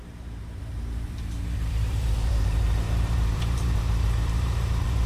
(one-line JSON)
{"title": "Rijeka, Riteh.uniri, garage, DIN", "date": "2011-05-24 20:09:00", "latitude": "45.34", "longitude": "14.43", "altitude": "77", "timezone": "CET"}